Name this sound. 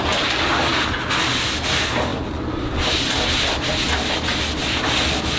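paper towel rubbing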